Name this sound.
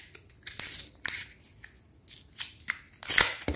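candy wrapper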